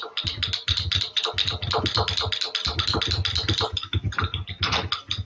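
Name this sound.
stirring spatula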